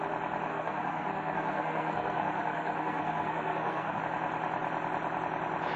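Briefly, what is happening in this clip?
Steady mechanical drone with a constant low hum, like engines idling, unchanging throughout.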